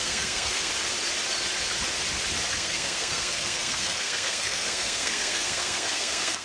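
Water splashing steadily down a rocky garden waterfall, a constant rushing that starts suddenly and cuts off suddenly near the end.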